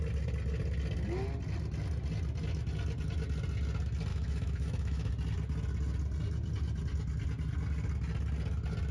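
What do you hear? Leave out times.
Car engine idling with a loud, steady, deep exhaust rumble.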